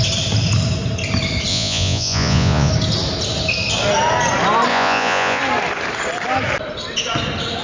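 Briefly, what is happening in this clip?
Live basketball game sound in a gym: a ball being dribbled on a hardwood court, sneakers giving short squeaks, and players' and spectators' voices in the echoing hall.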